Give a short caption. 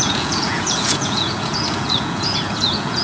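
Birds chirping, many brief high notes repeating throughout, over a steady low background rumble.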